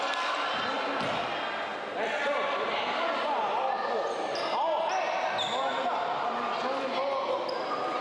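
A basketball bounces a few times on a hardwood gym floor, echoing in the large gym, against the overlapping chatter and shouts of many voices.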